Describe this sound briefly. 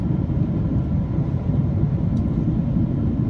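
Steady in-flight cabin noise of a Boeing 777-300, heard from a window seat beside its Rolls-Royce Trent 800 turbofan.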